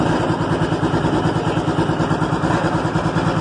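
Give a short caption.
Cummins diesel engine in a pickup running steadily. It has a turbo fault that has it smoking heavily.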